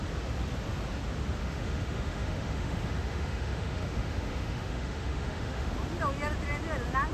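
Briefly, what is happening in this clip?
Steady, loud rushing roar of Niagara Falls' falling water, mixed with wind, heaviest in the low end and growing slightly louder over the stretch.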